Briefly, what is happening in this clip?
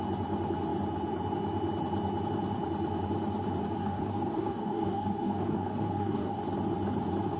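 Beko front-loading washing machine spinning its drum.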